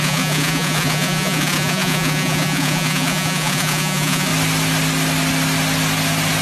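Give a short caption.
Leisuwash 360 touchless car wash machine spraying a car with high-pressure water.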